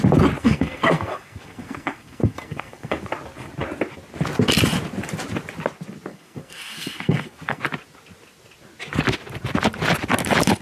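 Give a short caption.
Small dogs pouncing after a laser dot on a shaggy rug: a busy run of scrabbling paws and thumps close by.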